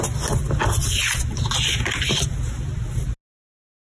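X-Acto craft knife drawn through card stock on a cutting mat: a few short, scratchy cutting strokes in the first two and a half seconds. Near the end the sound cuts out completely.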